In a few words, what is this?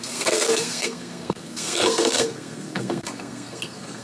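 cordless drill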